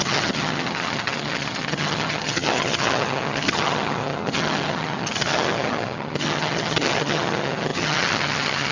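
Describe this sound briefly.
Aerial fireworks shells bursting overhead in quick succession, sharp booms each trailing off.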